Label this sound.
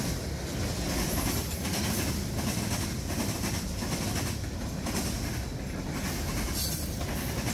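freight train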